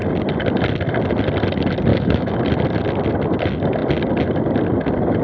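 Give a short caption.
Mountain bike being ridden fast over bumpy dirt and grass: a steady rushing of tyres and air with frequent rattles and knocks as the bike hits bumps.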